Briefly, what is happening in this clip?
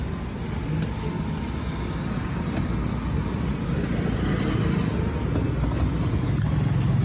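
Road traffic with a steady low rumble, and two short car-horn toots.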